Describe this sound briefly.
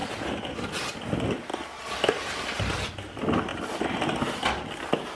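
Handling noises of a person lying on a mechanic's creeper: shuffling, rustling and irregular knocks as he shifts about and fits a welding helmet.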